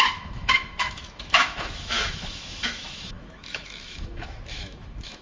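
Trials bike being hopped on a brick wall: a series of sharp knocks and thuds as the tyres land, with a few short squeals in the first half. Wind rumbles on the microphone throughout.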